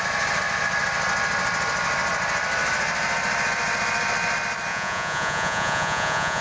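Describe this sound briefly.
Small diesel engine driving a rice milling machine (huller and polisher), running steadily with a low rumble and a steady whine from the mill. The sound changes abruptly a few times as one shot cuts to the next.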